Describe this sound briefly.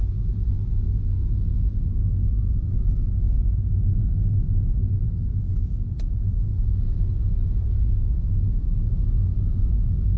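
A car driving, with a steady low rumble of road and engine noise. Faint whines rise in pitch a few times, and there are a few light ticks.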